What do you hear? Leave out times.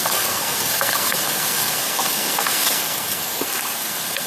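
Knife chopping cooked duck meat on a wooden chopping board.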